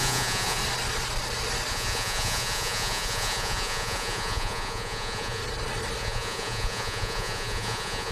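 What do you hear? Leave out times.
Turbocharged Toyota Avanza being driven, heard from inside the car: steady engine and road noise under a high whine that slowly rises and falls several times.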